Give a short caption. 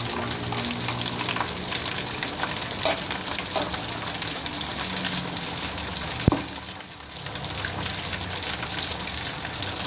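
Flour-coated chicken pieces deep-frying in hot oil in a wok, a steady sizzle with crackling, while metal tongs and a slotted ladle scrape and clink against the wok as the pieces are turned.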